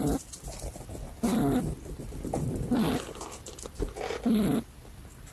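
A sleeping domestic cat snoring, a soft rasping snore about every second and a half.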